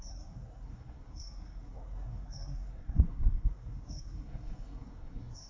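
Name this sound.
animal call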